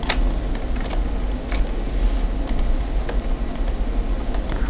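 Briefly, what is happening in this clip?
Computer keyboard keystrokes and clicks at irregular intervals, about a dozen in all, over a steady low hum.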